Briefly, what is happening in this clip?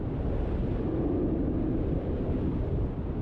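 Airflow buffeting the microphone of a paraglider's camera in flight: a steady, low rushing wind noise during the final glide in to land.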